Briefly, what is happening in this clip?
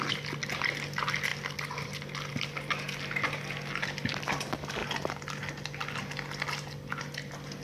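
A pit bull chewing and tearing at raw steak held in a hand: continuous wet chewing and smacking, with many sharp clicks of the teeth and jaws.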